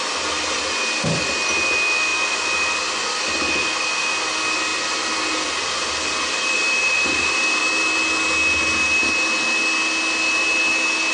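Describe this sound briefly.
Corded electric hand mixer running steadily, its beaters whisking cream in a plastic bowl, with a steady whine over the whirr.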